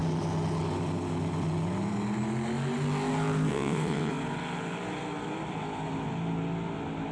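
Two small-tire street drag cars racing side by side: a steady, loud engine note on the line, then the pitch climbs from about one and a half seconds in as they launch and accelerate hard away down the street.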